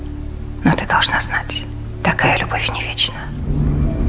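Two short phrases of quiet, breathy speech, about a second in and again after two seconds, over a faint steady low hum.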